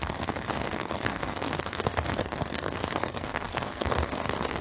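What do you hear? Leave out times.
Steady rain falling, a dense, unbroken patter of drops.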